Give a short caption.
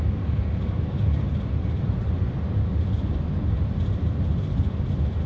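Stadler FLIRT 3 electric multiple unit running along the line, heard from the driver's cab: a steady low rumble with a faint steady hum over it.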